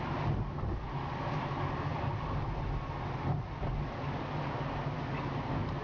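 Car engine running with tyre and road noise, heard from inside the cabin while driving: a steady low hum under an even rush of noise.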